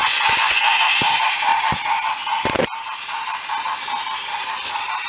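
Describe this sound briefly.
Battery-powered toy locomotive's small electric motor and gears whirring steadily as it runs along wooden track, with a few clicks from the wheels over the track joints.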